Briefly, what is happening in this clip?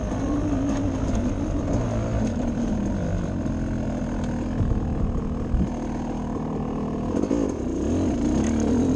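Dirt bike engine running under load on a trail, its revs rising and falling with the throttle, with wind and ride noise over it.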